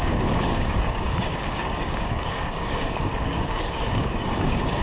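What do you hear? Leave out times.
Wind buffeting a handlebar-mounted GoPro's microphone while riding a bicycle, a steady low rumble that swells in gusts.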